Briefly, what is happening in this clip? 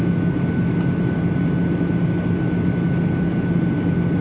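Cabin noise inside a Boeing 737-800 in flight at altitude: the steady rush of air and drone of its CFM56-7B turbofan engines, with a low hum and a thin, high, steady tone running through it.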